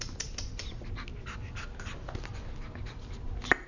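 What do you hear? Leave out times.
Japanese Chin puppy nibbling and licking at a hand: bursts of quick, wet clicking and smacking.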